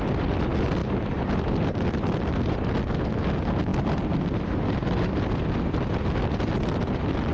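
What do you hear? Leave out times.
Wind buffeting the microphone at the open door of a moving passenger train, over the steady running noise of the coach on the track. The noise holds at one level throughout.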